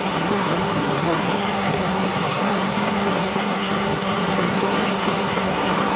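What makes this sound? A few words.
cricket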